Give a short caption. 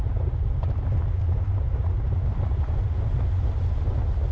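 Wind buffeting the microphone of a camera mounted on a racing road bike at speed: a steady, loud low rumble.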